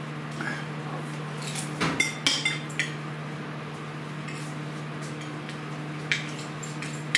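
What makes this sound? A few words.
dishes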